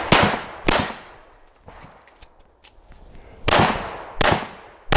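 Stainless 1911-style pistol, a Dan Wesson PM7 in .45 ACP, firing five shots with a short echo after each: two about half a second apart near the start, then after a pause of nearly three seconds, three more about 0.7 seconds apart.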